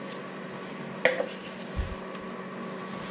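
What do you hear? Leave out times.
Hand tap being worked back and forth to cut threads in a hole in a Wisconsin VH4D's crankshaft: light metallic clicks and knocks from the tap wrench.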